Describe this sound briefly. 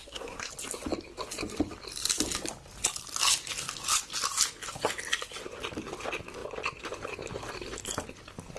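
Close-miked, wet chewing and smacking of a person eating a mouthful of rice, with a wooden spoon scraping the bottom of a glass baking dish.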